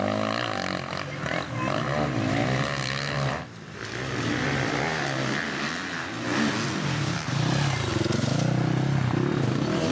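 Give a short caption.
Enduro motorcycle engines revving up and down as riders pass over a dirt course, the pitch rising and falling with the throttle. The sound drops out briefly a few times between passes.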